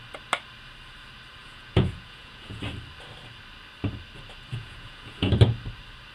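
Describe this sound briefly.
Plastic forearm and body of a Daisy Powerline 880 air rifle being handled and fitted together: scattered, irregular knocks and clicks of plastic on plastic and against the tabletop.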